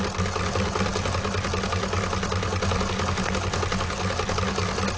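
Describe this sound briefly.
Recorded sewing machine running steadily with a fast mechanical chatter over a low motor hum, coming in suddenly with a click.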